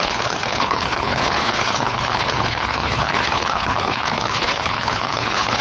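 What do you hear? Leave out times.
Steady rain falling, dense with the ticks of individual drops striking an umbrella held overhead.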